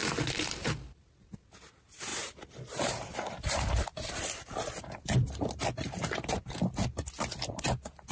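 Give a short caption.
Hands squishing and poking slime, making a run of small wet clicks, pops and crackles.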